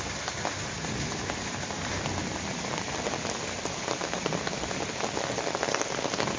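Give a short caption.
Rain falling steadily in a thunderstorm: an even hiss of drops with fine patter.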